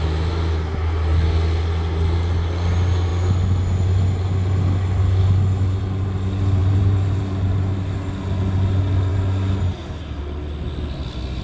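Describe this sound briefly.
NICOLAS Tractomas heavy-haul tractor's 1,000 hp diesel engine running steadily as it drives with a trailer in tow, a loud low drone.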